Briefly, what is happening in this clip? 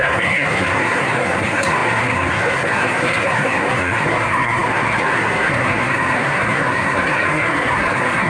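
Drum-mix hot bitumen plant running: the rotating aggregate dryer drum, driven by V-belts and pulleys, with its burner firing inside, gives a steady mechanical noise with a steady hum.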